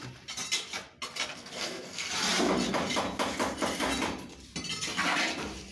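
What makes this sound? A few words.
mortar scraping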